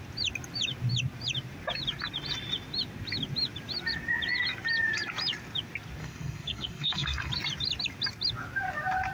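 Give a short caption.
Newly hatched native chicks peeping in quick runs of short high chirps.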